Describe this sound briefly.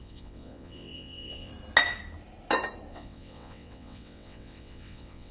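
A stainless-steel wire whisk stirring gram flour, spices and water into a batter in a bowl: a soft scraping.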